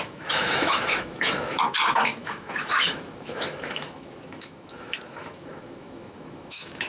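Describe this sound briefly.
Hex keys and hand tools clicking, clinking and scraping against a bicycle's quill stem and headset as they are fitted and turned.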